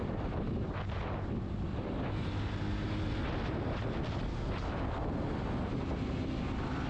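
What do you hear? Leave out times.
Motorcycle engine running while riding.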